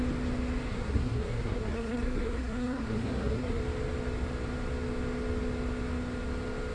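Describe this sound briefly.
Seibu 2000 series electric train running at speed, heard inside the car: a steady hum from the field-chopper-controlled traction motors over wheel-and-rail rumble.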